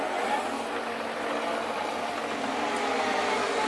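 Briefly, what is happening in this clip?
Diesel engine of a John Deere 325G compact track loader running.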